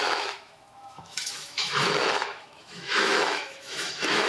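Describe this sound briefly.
Metal spoon pressing and scooping into packed dry cornstarch.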